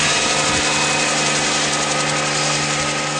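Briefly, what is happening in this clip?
Small helicopter flying low overhead.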